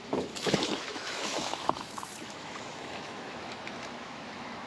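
A few short knocks and clanks in the first couple of seconds, then a steady rush of wind and moving water.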